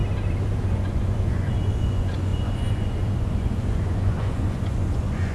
General city ambiance recorded from the flat roof of the very interesting old mosque in Delhi.
New Delhi, Delhi, India